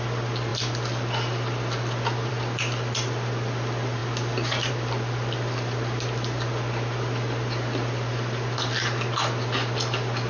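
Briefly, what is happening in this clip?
Scattered crisp crunches and clicks of biting and chewing fried fish.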